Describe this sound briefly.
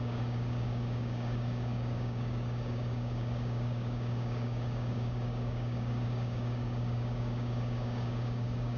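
Cessna 182's single piston engine and propeller giving a steady, unchanging drone in flight, heard inside the cabin. A deep hum sits under a wash of engine and air noise.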